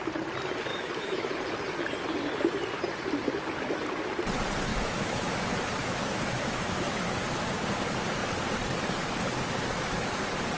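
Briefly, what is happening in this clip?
A shallow creek running over rocks, babbling with small splashes.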